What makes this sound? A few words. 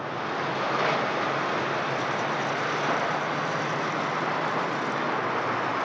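outdoor ambience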